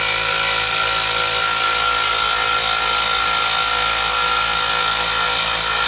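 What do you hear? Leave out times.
Makita DT03 12-volt brushed impact driver hammering steadily as it drives a long screw down through a pressure-treated 6x6 beam, its pitch level throughout.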